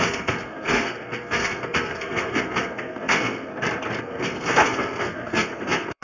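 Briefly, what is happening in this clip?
Sewer inspection camera equipment clattering as the camera is worked through a sand-laden drain line: a dense, irregular run of knocks and rattles over a steady mechanical noise.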